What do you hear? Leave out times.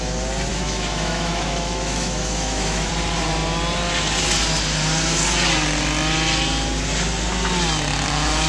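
New Holland Kobelco E 50.2 mini excavator heard from its cab: the diesel engine and hydraulics running steadily under working load. The pitch wavers up and down again and again as the arm and bucket dig silt out of the stream, with a few short knocks.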